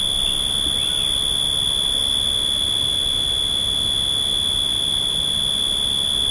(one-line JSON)
{"title": "Hato Corozal, Casanare, Colombia - Grillos", "date": "2013-06-02 09:06:00", "description": "GRillos en una REserva NAtural", "latitude": "6.03", "longitude": "-71.94", "altitude": "576", "timezone": "America/Bogota"}